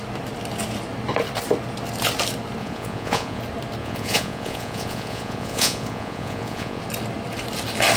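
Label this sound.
water tap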